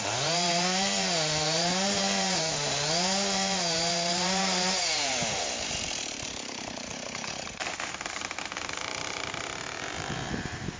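Chainsaw cutting into a tree trunk, its engine pitch rising and dipping as the chain bites, until the throttle is let off about four and a half seconds in and the engine winds down and fades. After that a softer rustling hiss, with a single sharp crack about seven and a half seconds in.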